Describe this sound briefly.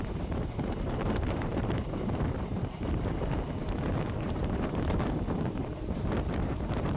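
Wind buffeting the microphone held out of a moving passenger train's open doorway, over the steady rumble of the train running on the rails.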